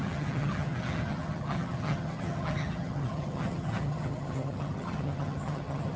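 Small children's ride train running along its narrow rail track: a steady low rumble with repeated clacks of the wheels on the rails.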